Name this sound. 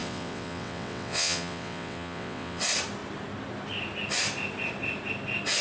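breathing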